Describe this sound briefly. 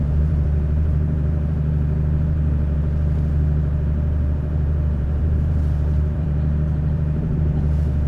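Sightseeing boat's engine running steadily at cruising speed, a constant low drone heard from inside the cabin.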